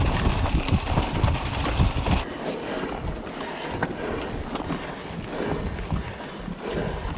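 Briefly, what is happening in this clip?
Wind buffeting the microphone of a camera on a moving mountain bike, with the rolling noise of the ride underneath.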